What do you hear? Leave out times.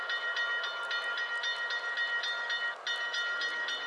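Model railroad locomotives running on the layout, their onboard sound units playing a steady cluster of high tones over a fast, even ticking.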